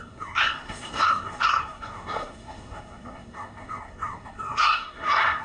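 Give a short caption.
Young poodle puppies whining and squealing in many short, high, sliding cries.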